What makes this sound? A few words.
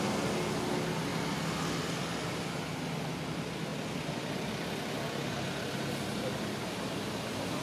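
background noise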